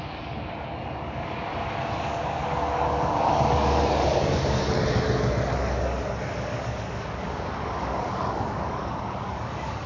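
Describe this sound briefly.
Road traffic passing on a highway shoulder.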